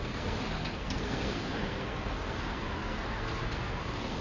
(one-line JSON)
{"title": "Paris soundwalks in the time of COVID-19 - Friday morning metro and soundwalk in Paris in the time of COVID19: Soundwalk", "date": "2020-10-16 08:46:00", "description": "\"Friday morning metro and soundwalk in Paris in the time of COVID19\": Soundwalk\nFriday, October 16th 2020: Paris is scarlett zone for COVID-19 pandemic.\nOne way trip walking from Airbnb flat to the metro 7 from Stalingrad to Jussieu and short walking to Sorbonne Campus for Rencontres nationales recherches en musique\nStart at 8:46 p.m. end at 10:33 p.m. duration 46’37”\nAs binaural recording is suggested headphones listening.\nPath is associated with synchronized GPS track recorded in the (kmz, kml, gpx) files downloadable here:\nFor same set of recording go to:\nLoc=51267", "latitude": "48.88", "longitude": "2.37", "altitude": "61", "timezone": "Europe/Paris"}